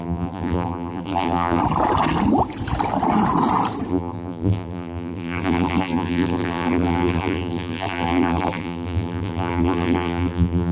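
Irregular sloshing and splashing of water, coming in uneven swells every second or two.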